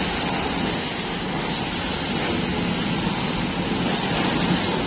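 Hose jets of water spraying onto a tractor and a backhoe loader and splashing on wet concrete: a steady, even hiss of spray.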